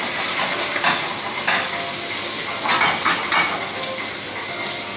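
Food frying in a pan on a gas burner, a steady sizzle. A few sharp knocks cut through it: one about a second in, another shortly after, and a quick run of four in the middle.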